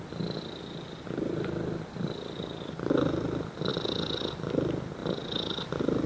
Sound effects > Animals
Cat Purring
A cat is purring happily after dinner
cat, pet, purring, kitty, kitten, purr, pets, cats